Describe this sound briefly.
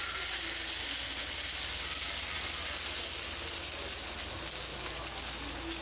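Chicken pieces sizzling on a hot flat steel griddle.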